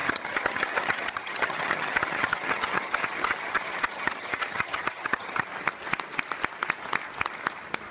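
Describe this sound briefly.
Large audience applauding in a standing ovation.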